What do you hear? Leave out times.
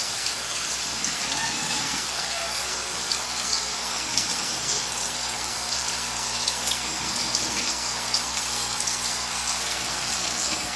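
Small aquarium air pump humming steadily, with air bubbling and trickling through the water of the betta cups in many small pops and drips.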